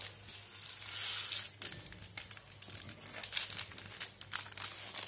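Plastic packaging and a paper note crinkling and rustling as they are handled, in irregular crackles over a low steady hum.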